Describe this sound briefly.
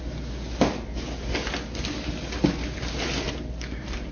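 Plastic shopping bag crinkling and rustling as items are handled in it, with a few sharper clicks and knocks.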